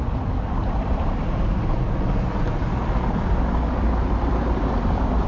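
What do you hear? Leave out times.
Street traffic: a motor vehicle passing close by.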